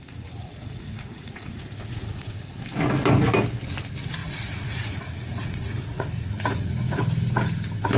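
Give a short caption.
Large onion pieces with green and dried red chillies frying in hot oil in an aluminium kadhai, with a steady light sizzle, lightly fried just to take off the onions' rawness.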